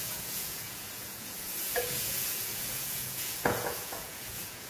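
Milk sizzling in a hot stainless steel frying pan of sautéed corn and spinach while a wooden spoon stirs the mixture. The spoon knocks against the pan twice, about two seconds in and again near four seconds, each knock with a brief ring.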